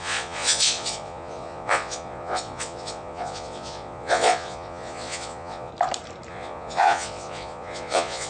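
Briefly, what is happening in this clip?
Metal tongs clinking and scraping against a skillet and serving bowl while pasta is lifted out and served.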